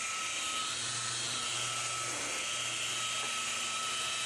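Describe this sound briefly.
DeWalt rotary polisher with a foam pad running at low speed, buffing spider-web surface scratches out of a car's painted hood.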